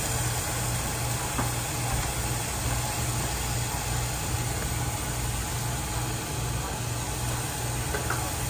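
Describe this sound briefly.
Chicken pieces sizzling steadily in a nonstick pan over a low, steady hum.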